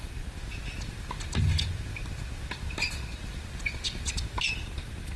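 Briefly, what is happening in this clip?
Tennis rally.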